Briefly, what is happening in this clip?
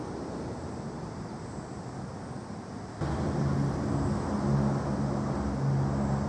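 Outdoor background noise with some wind.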